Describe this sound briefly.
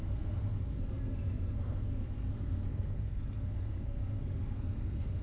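Claas Lexion 8700 combine harvester running steadily under load while harvesting rice: a constant deep drone of engine and threshing machinery, heard from the cab.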